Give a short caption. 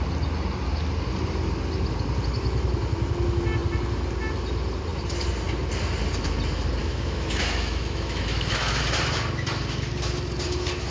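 Hydraulic excavators' diesel engines running steadily, the nearest a Hitachi, with a few sharp knocks and scrapes.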